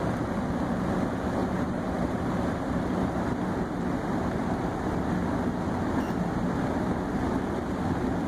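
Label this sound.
air cooler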